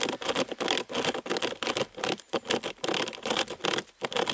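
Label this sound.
pocket chain saw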